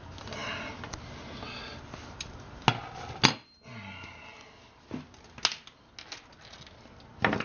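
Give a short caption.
Scattered light clicks, taps and scraping from a metal fire-extinguisher mounting bracket being handled against a wall while its screw holes are marked in pencil.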